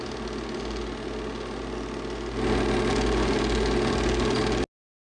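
Super 8 film projector running with a steady mechanical whir and fine clatter. It gets louder about two seconds in, then cuts off abruptly.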